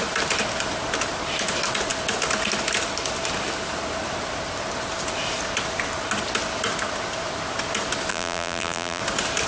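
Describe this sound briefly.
Typing on a MacBook laptop keyboard: bursts of quick, light key clicks with short pauses between them. Underneath is a steady hiss and a faint steady hum.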